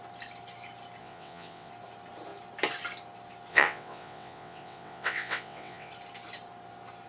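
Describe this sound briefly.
Distilled water poured from a plastic jug into a glass measuring cup, with drips and several separate clinks and knocks of glass, plastic and a pot on the counter, over a steady hum.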